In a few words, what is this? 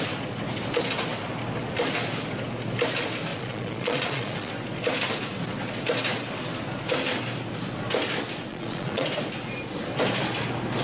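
factory machine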